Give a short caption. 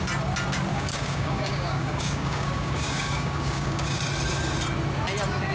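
Busy food-market ambience: a crowd's background chatter over a steady low hum, with scattered sharp clicks and rustles from food being handled and wrapped in paper.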